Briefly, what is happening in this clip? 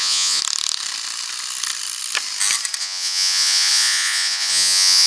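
Dirt-bike engines running as the bikes ride past one after another, the sound rising and falling with the passes.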